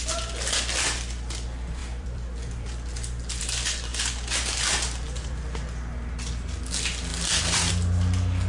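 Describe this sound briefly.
Foil trading-card pack wrappers being torn open and crinkled, with cards handled between tears.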